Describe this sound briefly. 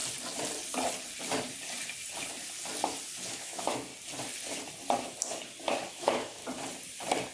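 Sliced onions, carrots and green beans sizzling in hot oil in a kadai, with a wooden spatula scraping and knocking against the pan as they are stirred.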